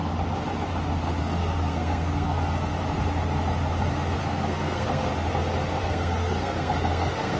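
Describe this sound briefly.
Heavy diesel engine of earthmoving machinery running steadily: a loud, continuous deep drone with mechanical noise above it.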